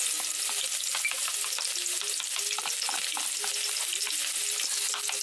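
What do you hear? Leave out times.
Chopped onions hitting hot cooking oil in an aluminium saucepan and sizzling, with a wooden spoon stirring and knocking against the pan.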